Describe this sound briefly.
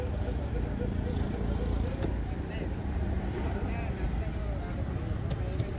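Roadside street ambience.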